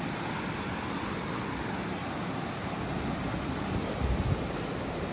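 Steady rush of river water, with a brief low thump about three and a half seconds in.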